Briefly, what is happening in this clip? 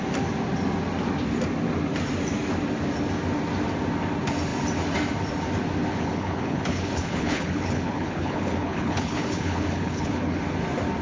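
Industrial book sewing machine running: a loud, steady mechanical clatter and hum.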